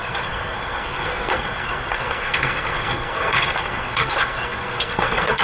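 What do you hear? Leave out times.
Handling clatter: a series of separate sharp knocks and clicks as an amplifier circuit board with its aluminium heatsink is lifted and turned over inside the metal chassis.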